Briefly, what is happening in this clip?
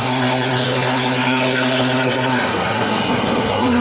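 Several petrol leaf blowers running steadily, their engines droning together at slightly different pitches that shift a little as the workers move.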